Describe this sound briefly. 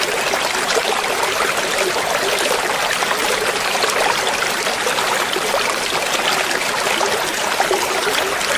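A steady rushing sound of running water like a stream, unchanging, with almost nothing in the low end.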